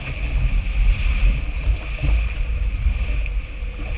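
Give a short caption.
Wind buffeting the camera's microphone, an uneven low rumble, on a catamaran under sail, with a steady hiss above it.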